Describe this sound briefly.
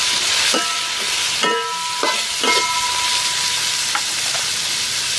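Scallops sizzling in hot oil in a metal wok as they are stir-fried. A metal spatula scrapes and clanks against the wok about a dozen times, several strikes ringing briefly.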